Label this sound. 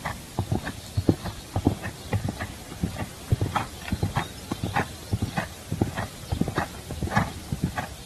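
horse hooves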